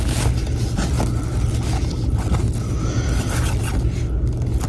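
Cardboard trading cards (1992 Upper Deck football) being slid one off another and flipped through by hand, a faint papery scraping and shuffling with small sliding strokes.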